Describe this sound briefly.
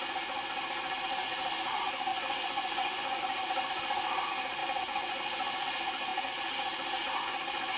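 Small electric motor and gear train of a motorised toy train engine whirring steadily.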